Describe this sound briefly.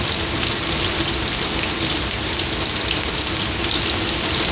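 Steady rain falling hard, an even hiss with scattered sharp hits of individual drops.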